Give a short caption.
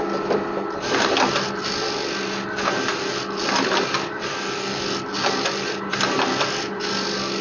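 Computerized flat knitting machine running: a steady motor hum.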